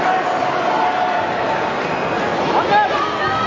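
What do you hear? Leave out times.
Fencing-hall ambience: a steady hubbub of many voices in a large hall, with a few short sharp knocks and squeaks scattered through it, from footwork and blades on the piste.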